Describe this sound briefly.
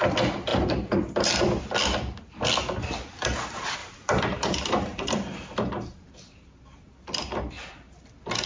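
Irregular metallic clicks and knocks as a winch fairlead and license-plate bracket are fitted to a bumper winch mount, with runs of quick clicking from a socket ratchet turning the mounting bolts.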